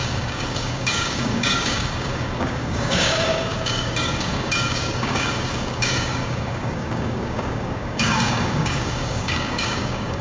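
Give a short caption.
Clinks and taps of metal and glass oil vessels being handled, each sharp knock ringing briefly. There are about fifteen of them at uneven intervals.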